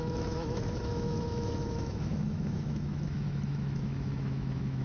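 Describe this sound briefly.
Motorcycle engine running at highway speed over wind and road noise.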